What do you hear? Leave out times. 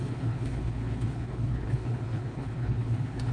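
A steady low hum throughout, from a background fan or appliance.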